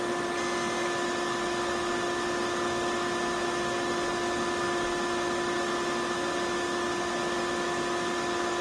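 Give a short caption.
Desktop computer's cooling fans running steadily after power-on, a constant whirring hiss with a steady whine over it; the fans have just spun up to speed.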